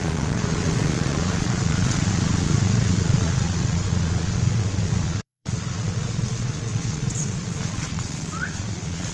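Steady low rumble and hiss of outdoor background noise, swelling about two and a half seconds in and easing off again. It drops out for an instant about five and a half seconds in, and a short rising chirp sounds about eight and a half seconds in.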